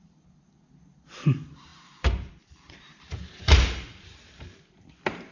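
A series of knocks and thuds, the loudest about three and a half seconds in and a sharp click near the end, as a cabinet in an abandoned bedroom is opened and the things inside are moved.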